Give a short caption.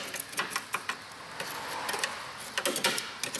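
Irregular metallic clicks and scrapes of a steel pick prying at a corroded brake-hose retaining clip on its bracket, working the stuck clip loose.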